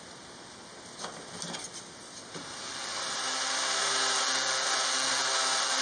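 A few light clicks and knocks of small wood pieces being handled, then a random orbit sander running on wood, its steady hum and hiss growing louder from about two and a half seconds in.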